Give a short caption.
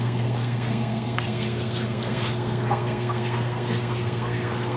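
Reef aquarium equipment running: a steady low pump hum with water trickling and dripping, and small scattered ticks.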